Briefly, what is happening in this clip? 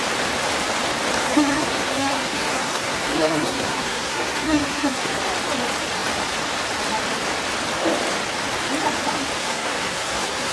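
Heavy rain falling steadily.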